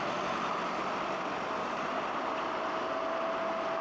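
Road traffic moving through a junction: car and bus engines and tyres in a steady wash. A faint steady whine sounds for a second or so past the middle.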